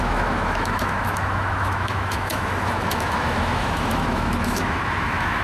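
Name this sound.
ignition key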